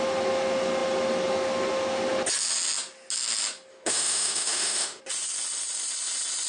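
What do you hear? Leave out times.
Electric arc welding: a steady crackling, sizzling arc that is stopped and restarted several times with short pauses between runs.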